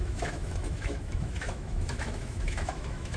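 Footsteps and handling noise from walking down a carpeted ship corridor, a scatter of soft short knocks over a steady low rumble.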